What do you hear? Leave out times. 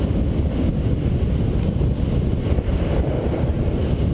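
Steady wind rush buffeting the microphone of a camera riding on a fast downhill skateboard, mixed with the continuous rumble of skateboard wheels rolling on asphalt.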